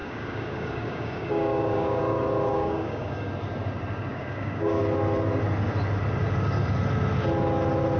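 Multi-tone diesel horn from the sound decoder of an HO-scale Union Pacific diesel locomotive model, sounded three times: long, short, then long. A steady low diesel-engine rumble plays from the model's speaker underneath.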